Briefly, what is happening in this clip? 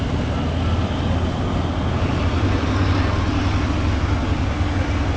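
Steady low rumble of a passenger train hauled by a Hitachi diesel-electric locomotive, rolling slowly away into the station.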